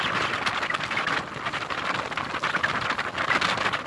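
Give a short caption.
Motorboat running steadily while under way, with wind buffeting the microphone.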